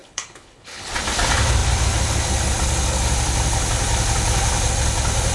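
A 1969 Corvette's 350 Chevy small-block V8 fires up about a second in and settles into a steady idle.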